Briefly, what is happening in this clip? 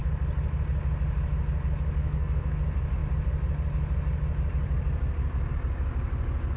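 Cummins ISX diesel engine of a 2008 Kenworth W900L running steadily, heard from inside the cab as a deep, even rumble with no revving.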